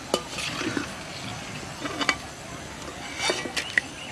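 A metal slotted spoon clinking a few times against a metal kadai as fried bitter-gourd pakoras are lifted out, over a steady sizzle of frying oil.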